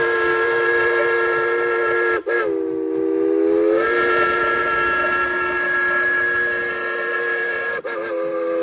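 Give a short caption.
Steam locomotive No. 190 (a Baldwin 4-6-0) working steam.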